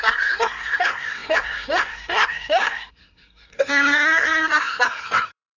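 Laughter: a quick run of about eight short laughs, each falling in pitch, then after a brief pause a longer held laugh that cuts off suddenly near the end.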